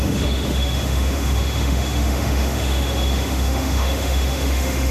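Heavy construction machinery engine running steadily with a deep, slightly pulsing drone, while a high-pitched warning beep sounds about every 1.2 seconds, each beep a little over half a second long.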